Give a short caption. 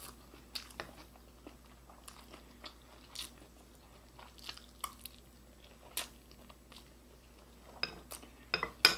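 Chewing and mouth sounds of someone eating fried beef and rice.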